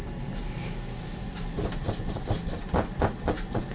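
Flat paintbrush scrubbing oil paint onto a painting panel: a quick run of short brush strokes in the second half, over a low steady hum.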